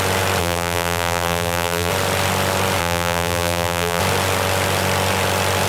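Light aircraft's engine and propeller heard on board in steady cruising flight: an even drone with a low hum and a steady rush of air over it, unchanging throughout.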